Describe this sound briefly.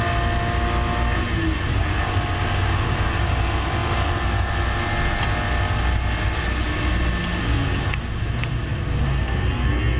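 Race car engine under hard acceleration, its pitch climbing steadily through each gear.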